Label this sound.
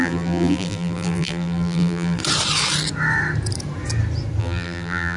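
matches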